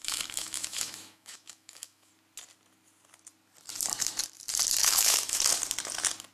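Hands crinkling and tearing open the foil wrapper of a 2022 Prizm Premier League Breakaway trading-card pack. There is a short patch of crinkling at the start and a few light clicks, then a louder stretch of crinkling and tearing from about three and a half seconds in until near the end.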